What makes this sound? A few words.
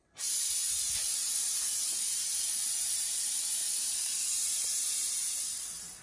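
gas torch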